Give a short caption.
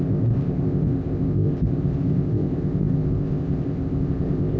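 Steady low rumble of a Siemens Nexas electric train running along the track, heard from inside the carriage.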